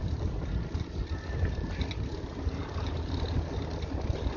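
Low, uneven wind rumble buffeting the microphone.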